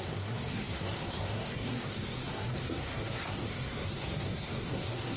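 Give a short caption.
Palak pakoras (spinach fritters) deep-frying in hot oil in a kadhai, a steady sizzle, as a slotted spoon turns them, with a few faint taps of the spoon.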